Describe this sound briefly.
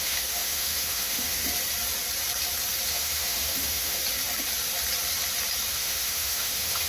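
Diced steak, chicken and scrambled egg sizzling steadily in a frying pan, with scattered faint crackles.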